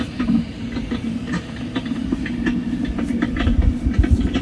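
Motorised Halloween props, a bubble fogger and a bubbling cauldron, running: a steady low motor hum with many irregular clicks and pops over it.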